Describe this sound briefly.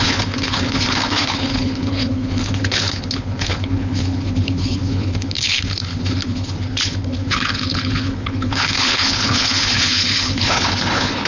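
Irregular rustling and crinkling in short bursts, with a few sharp cracks, over a steady low hum.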